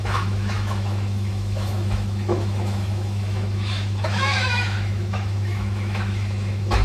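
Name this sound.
baby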